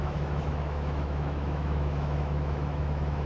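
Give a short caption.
A boat's motor runs at a steady, unchanging pitch, with a low drone under an even hiss of wind and water.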